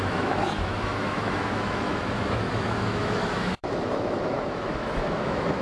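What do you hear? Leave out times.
Busy street traffic noise with wind rushing over the microphone while moving along the road and pavement.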